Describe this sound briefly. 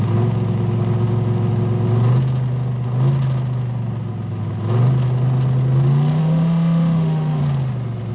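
440-cubic-inch small-block V8 in a 4x4 pickup running at wide-open throttle under the load of a weighted pulling sled, its pitch holding high and rising slightly.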